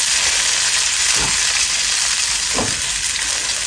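A thin soy-and-ketchup glaze sizzling faintly in a non-stick pan as it is stirred, with two soft knocks about a second and a half and about three seconds in.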